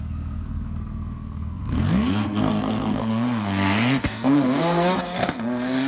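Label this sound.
car engine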